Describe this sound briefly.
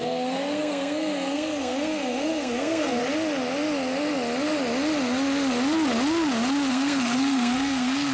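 Dodge Ram pulling truck's engine revving hard under load while dragging the pulling sled. Its pitch climbs steadily.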